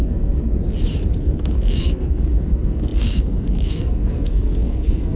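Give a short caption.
Steady low rumble of wind on the microphone, with about six short hissing swishes of fly line as it is cast and stripped through the rod guides.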